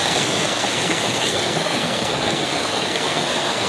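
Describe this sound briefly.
Shallow, fast mountain stream rushing over rocks: a steady, even rush of water that grows gradually louder.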